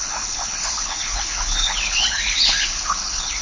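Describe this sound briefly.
Forest ambience: a steady high-pitched insect drone.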